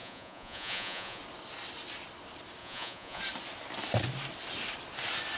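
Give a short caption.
Paper towels rustling and crinkling as small whole fish are handled and patted dry in a plastic colander, with a few sharp knocks.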